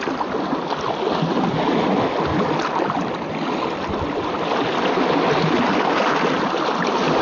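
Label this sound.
lake waves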